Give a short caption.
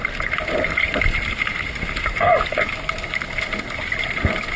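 Underwater sound through a GoPro's waterproof housing: a steady muffled hum with frequent small clicks and crackles.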